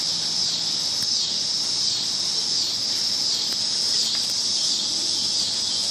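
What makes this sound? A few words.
insects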